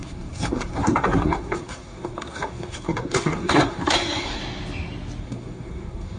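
A run of metallic clicks and knocks from cold-saw machine parts being handled, with a few sharp clanks about three and a half seconds in.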